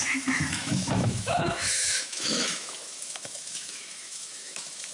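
Bread frying in butter in a pan, a faint sizzle with a few sharp crackles. Brief low vocal sounds come in the first couple of seconds.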